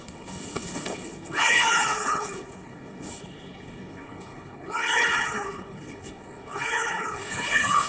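Kitten meowing from inside its covered cage: three drawn-out meows, then a shorter one near the end.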